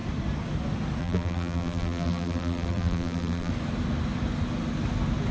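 Steady low hum of a running engine, with a steady low tone joining about two seconds in.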